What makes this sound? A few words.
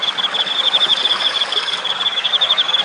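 cricket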